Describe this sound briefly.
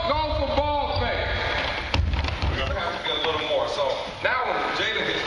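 Basketball practice on a gym court: basketballs bouncing and sneakers squeaking in short rising-and-falling squeals, with a couple of sharp knocks.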